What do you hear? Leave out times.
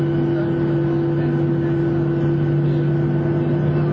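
Boeing 737-800's CFM56 jet engines running at taxi power, heard from inside the cabin as a steady hum with several held tones.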